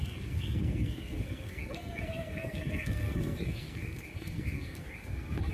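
A bird calling in a long run of short, repeated chirps, about three a second, with one longer, slightly falling whistle in the middle. Underneath is a steady low rumble.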